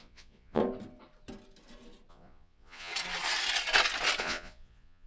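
Metal clanks and knocks as the wood-fired oven's metal door is handled and set aside. About three seconds in, a loud scrape lasting nearly two seconds as a metal baking tray is slid across the oven's stone hearth.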